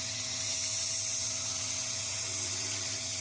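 Hot air rework gun blowing steadily on a COF chip's bonded tab: a constant hiss of air over a low hum and a thin steady whine. It is heating the tab's adhesive so the chip can be pushed off the panel without damage.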